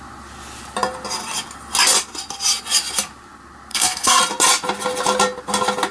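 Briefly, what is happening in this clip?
Metal kitchenware being handled: a round metal cake tin and a stainless steel mixing bowl clattering and scraping in two bursts of ringing clanks.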